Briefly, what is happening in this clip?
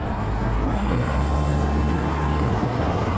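Steady road traffic noise.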